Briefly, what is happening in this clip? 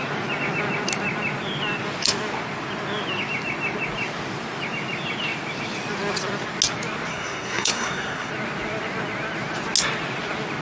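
A housefly buzzing faintly back and forth.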